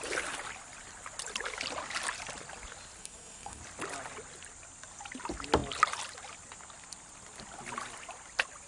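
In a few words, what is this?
kayak paddling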